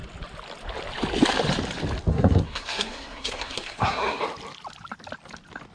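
A hooked bass thrashing and splashing at the water's surface as it is netted beside a kayak, in irregular surges of splashing. Short clicks and knocks follow near the end as the net is brought aboard.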